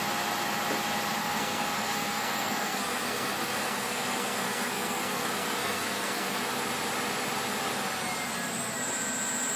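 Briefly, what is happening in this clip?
Alternator test bench's drive motor spinning a belt-driven Ford Denso hairpin alternator under heavy electrical load during an automatic power-curve test: a steady machine whine whose tones slide down in pitch in steps and get quieter as the bench lowers the speed from about 4000 rpm.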